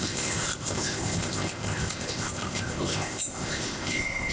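A steady low hum of a running engine, with a few light metal clicks from hands working the brake line fitting at the drum-brake backing plate. A short high beep comes near the end.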